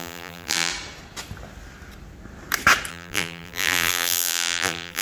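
A hand-held cordless drill is run in two short, harsh bursts against the steel differential housing, about three and a half and four and a half seconds in. Before that come a sharp metallic click and a few lighter clicks of tool handling.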